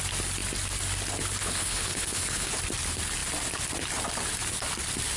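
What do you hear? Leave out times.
Steady rain falling.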